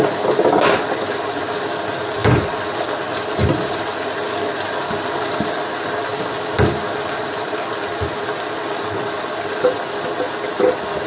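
Kitchenware being handled and put away: about eight scattered clinks and knocks, the loudest near the start and just before the end. Under them, a wide pan of sofrito with white wine simmering steadily on high heat as the wine reduces.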